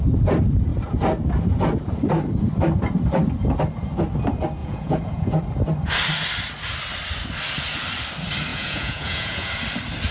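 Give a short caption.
Brecon Mountain Railway steam locomotive No. 2 blowing off steam at track level from its cylinder drain cocks.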